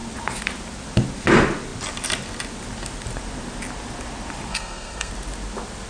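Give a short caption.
Hand tools chipping and picking at the broken back glass of an iPhone 13: scattered light clicks and taps.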